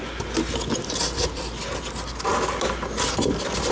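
Hands rubbing and pressing on a plywood enclosure base in its frame, with a few light wooden knocks in the second half.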